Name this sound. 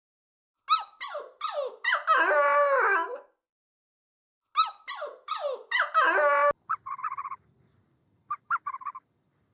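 dog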